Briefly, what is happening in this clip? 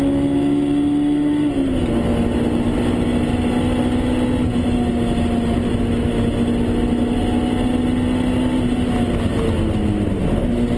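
Honda S2000's high-revving 2.0-litre four-cylinder engine heard from inside the cabin under hard acceleration on track.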